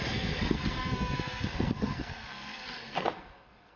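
Electric quadcopter motors and propellers running inside a foam Hiller ring platform, with a steady whine and repeated knocks as the unstable craft bumps along the ground; the motors cut off suddenly a little after three seconds in. The instability came from a loose gyro wire.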